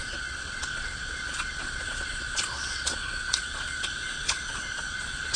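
Close-up biting and chewing of boiled corn on the cob: faint, short, sharp clicks that come irregularly, about eight in all, with a few close together past the middle. Under them runs a steady high-pitched hum.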